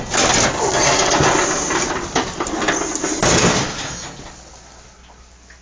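Handling noise as the camera is moved by hand: uneven rubbing, scraping and knocking, with one loud thump about three and a half seconds in, dying away by about five seconds.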